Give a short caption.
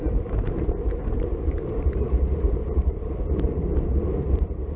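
Steady low wind buffeting on a bike-mounted action camera's microphone while riding a road bike at race speed, mixed with tyre and road noise.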